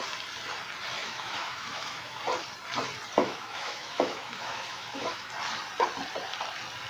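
Chopped onions, green chillies and curry leaves sizzling faintly in oil in a non-stick pan, stirred with a wooden spatula that scrapes and taps against the pan at irregular moments.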